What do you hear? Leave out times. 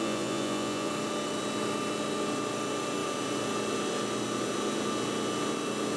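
SELCO HL7 horizontal baler running: its 15 hp three-phase electric motor and hydraulic pump give a steady hum with several steady tones.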